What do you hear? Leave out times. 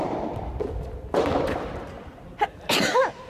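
Soft tennis rubber ball being struck by rackets and bouncing in a rally: four sharp, echoing hits in the hall.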